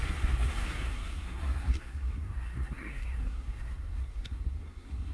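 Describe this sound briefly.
Wind rumbling on an action camera's microphone during a downhill ride on snow, with the hiss of snow sliding under the rider.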